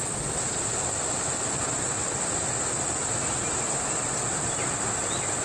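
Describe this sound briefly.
Steady high-pitched insect drone with a few short bird chirps.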